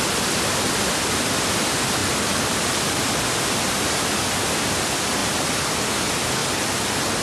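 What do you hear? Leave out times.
Steady rush of river water, an even hiss without any rhythm.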